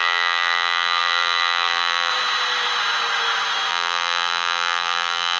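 Diesel-mode sound from an ESU DCC sound decoder in a model Stadler Euro Dual locomotive, played through a small bass-enhanced speaker. A steady cooling-fan rush runs over a faint engine note, and both slowly fall in pitch and level.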